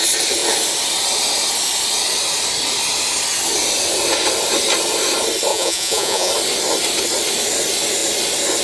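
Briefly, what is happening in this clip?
Pressure washer with a dustless sand-blasting adapter spraying water and sand onto a steel truck frame: a steady, loud hiss of wet sandblasting, stripping rust and coating down to bare metal.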